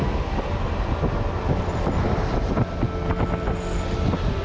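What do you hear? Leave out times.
Wind buffeting the microphone over waves washing across a rocky shore, a steady low rumble.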